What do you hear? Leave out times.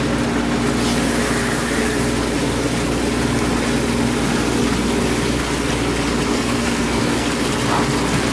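Steady rushing water noise with a low, steady machine hum beneath it, constant throughout.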